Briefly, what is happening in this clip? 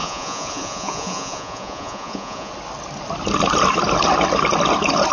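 A scuba diver's breathing heard underwater.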